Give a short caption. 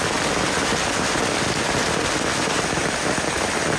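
Heavy rain falling steadily, an even dense hiss of drops with no let-up.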